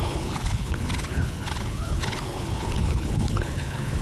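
A cantering horse's hooves landing on grass turf, heard as a run of low thuds.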